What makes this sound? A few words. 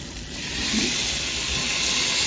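pouring water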